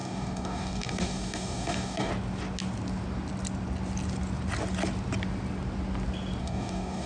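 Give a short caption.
Metal spoon stirring dry muffin mix in a plastic mixing bowl: irregular scrapes and sharp clicks of the spoon against the bowl, over a steady low hum.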